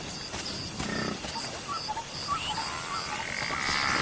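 Evening bush ambience at low level: a high chirp repeats evenly about two and a half times a second, with scattered short calls and a brief warbling call about three and a half seconds in.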